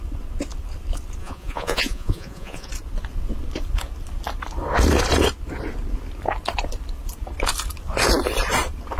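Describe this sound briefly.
Close-miked eating of soft white bread.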